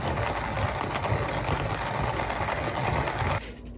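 Hand-cranked coffee grinder with a metal burr hopper on a wooden base grinding coffee beans, a steady rattling grind as the handle turns; it stops shortly before the end.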